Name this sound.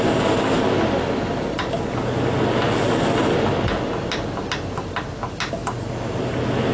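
fan heater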